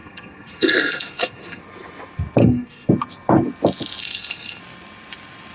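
Handling sounds of a glass dropper and a box mod: a few sharp clicks and knocks as the dropper is put away and the mod is picked up. Near the end the freshly juiced coil of a rebuildable dripping atomizer is fired, giving a soft hiss that slowly grows as the e-liquid vaporises.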